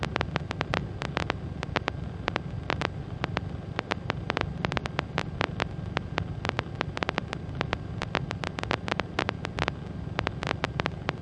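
Skyranger microlight's engine in cruise, a steady low drone with a rapid, irregular crackle of clicks over it, heard on the cockpit radio and intercom audio rather than in the open air.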